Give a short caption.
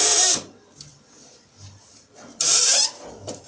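Wooden parts of a pigeon nest box scraping and rubbing as they are handled and slid in and out, in about five short rasps.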